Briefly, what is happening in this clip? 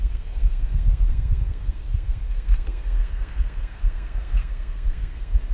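Wind buffeting the camera's microphone, a low uneven rumble, with a few faint ticks.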